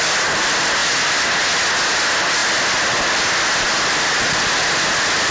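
Black-powder model rocket motor firing on a static test stand. Its exhaust makes a loud, steady rushing hiss that cuts off suddenly near the end.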